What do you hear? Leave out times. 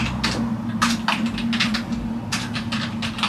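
Computer keyboard typing in irregular bursts of keystrokes with short pauses between them.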